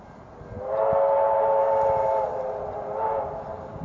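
A train whistle blown once: a long chord of several steady tones lasting about two and a half seconds, starting about a second in. It weakens partway through and swells briefly again just before it stops.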